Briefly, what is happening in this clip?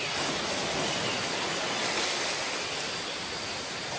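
Ocean surf washing onto a beach.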